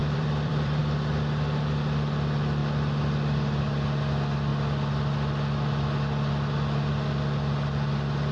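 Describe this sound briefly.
Boat engine running at a steady pitch under way, with water rushing and splashing past the hull.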